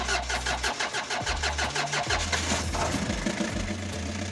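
Diesel engine firing up, its fuel pump and line freshly primed: it catches and runs with a loud, rapid clatter, then settles to a steadier idle about three seconds in.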